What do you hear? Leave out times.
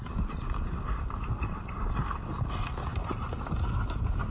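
A horse's hooves beating on a soft dirt arena at a trot, an uneven run of dull thuds with occasional sharper clicks.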